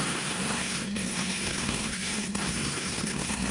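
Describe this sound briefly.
Wire-feed welder's arc sizzling on steel tubing.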